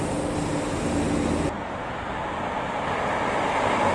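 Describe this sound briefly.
City street traffic: buses and cars driving past, with steady engine hum and road noise.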